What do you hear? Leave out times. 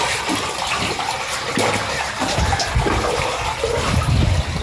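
Sewage water trickling and splashing in a manhole as black sludge is scooped out by hand, with a few sharp knocks.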